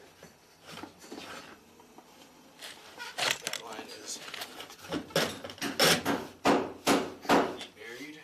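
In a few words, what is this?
knocking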